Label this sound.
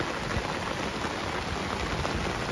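rain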